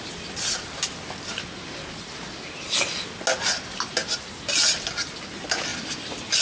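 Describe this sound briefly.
Metal utensils clinking and scraping against pots and dishes in a quick, irregular series of sharp clinks, some louder than others.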